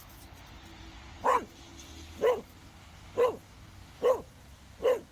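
Cocker spaniel barking five times, about one bark a second, starting about one and a half seconds in.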